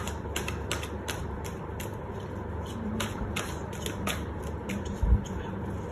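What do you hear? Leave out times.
Tarot cards being shuffled by hand: an irregular run of light, sharp card clicks and flicks.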